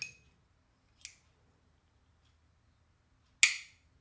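Bolster-activated automatic folding knife with a liner lock clicking as it is worked by hand: a sharp metallic click with a short ring, a smaller click about a second later, and a louder snap near the end as the blade goes shut.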